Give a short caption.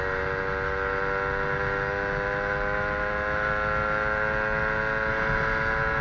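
Lambretta scooter with a Casa Performance SSR265 two-stroke engine accelerating away, its revs climbing steadily and getting louder.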